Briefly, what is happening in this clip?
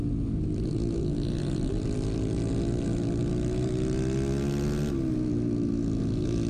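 Racing kart engine heard on board at racing speed, its pitch climbing steadily along the straights and dropping sharply several times as the driver lifts for corners. Under it runs a rough rumble from the tyres on the dirt track.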